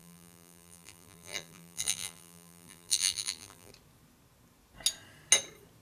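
Small steel transmission parts, shims and a shift fork, clinking and clicking together in the hands as the shims are fitted. There are several short clusters of sharp metallic clinks, the loudest near the end, over a faint steady low hum.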